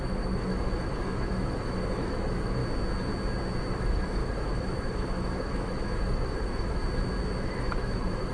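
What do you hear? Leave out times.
Steady background noise: a low rumble and hiss that holds level throughout, with a faint steady high-pitched whine and no distinct events.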